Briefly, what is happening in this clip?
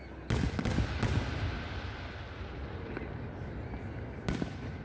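Aerial firework shells bursting overhead.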